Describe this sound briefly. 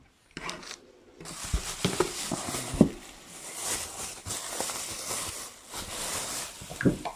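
Thin plastic bag crinkling and rustling in irregular bursts as a book is pulled out of it and the wrapping is crumpled.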